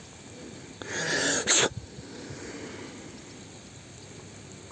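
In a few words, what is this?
sneeze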